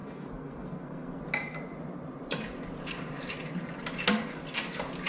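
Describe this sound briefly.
A spatula scraping and knocking against a measuring cup as a thick molasses-and-maple-syrup liquid is scraped out into a stainless steel pressure cooker pot.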